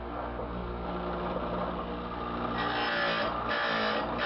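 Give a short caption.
Oregon electric bench chain grinder with its motor running steadily.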